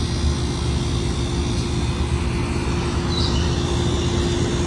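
Outdoor background noise: a steady low rumble with a constant faint hum running under it.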